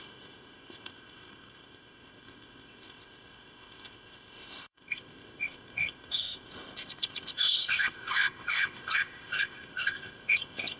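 Wild turkey tom gobbling: a loud, fast rattling run of notes lasting about three seconds in the second half, after a few short high chirps.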